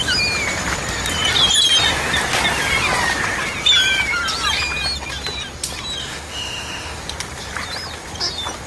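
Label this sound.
animal calls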